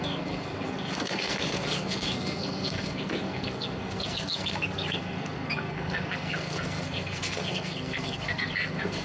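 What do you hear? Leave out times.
Young chickens cheeping and clucking in short calls scattered throughout, with a few sharp knocks, over a steady low hum.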